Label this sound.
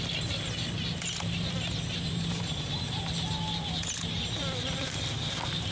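outdoor ambience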